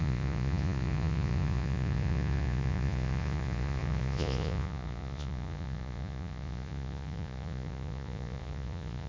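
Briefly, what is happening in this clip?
A motor running with a steady low hum.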